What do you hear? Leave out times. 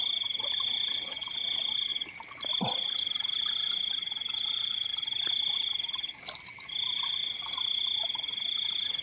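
Night chorus of frogs.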